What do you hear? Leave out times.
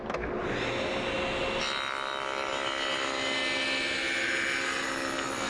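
SawStop table saw switched on with a click.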